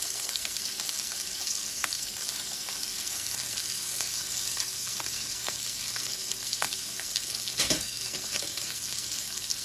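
Salmon fillets and butter sizzling in a stainless steel frying pan: a steady hiss with scattered crackles. One louder knock comes about seven and a half seconds in.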